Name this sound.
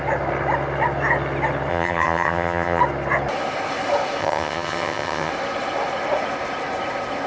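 dog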